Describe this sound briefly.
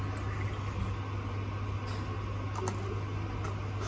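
Water from an office pantry dispenser tap running into a plastic water bottle, over a steady low hum, with a few light clicks of the bottle being handled.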